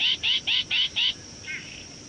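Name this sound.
bird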